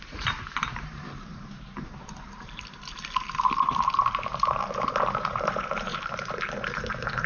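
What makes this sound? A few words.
samovar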